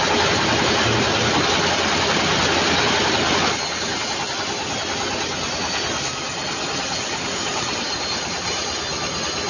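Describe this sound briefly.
Diesel-powered sawmill saw running steadily as it rips a long timber beam lengthwise.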